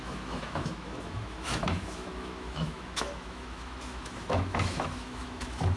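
Pigs moving about in their pen: scattered knocks and bumps, with a few louder thuds about four and a half seconds in.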